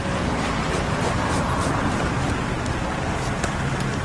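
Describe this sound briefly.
Steady street noise, a traffic-like hum with a constant hiss, broken by a few sharp clicks.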